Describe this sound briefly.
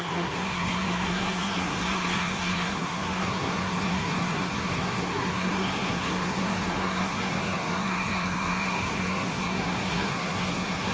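Large circular sawmill running, its engine holding a steady pitch.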